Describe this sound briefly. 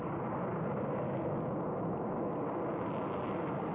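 Sukhoi Su-57 fighter's twin jet engines in afterburner during an aerobatic display, a loud steady roar.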